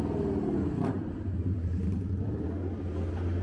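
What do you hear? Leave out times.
Steady low rumble of city street traffic, with a heavy truck's engine among it.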